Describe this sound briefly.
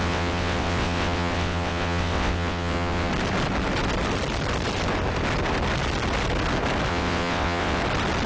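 A car being driven at speed on a circuit, heard from inside the cabin: engine, tyre and wind noise recorded so loud that it stays pinned at full level and overloads the microphone throughout.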